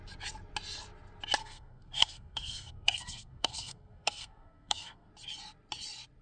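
A spoon scraping thick cake batter out of a mixing bowl into a frying pan, in a series of short, sharp scrapes at roughly two a second.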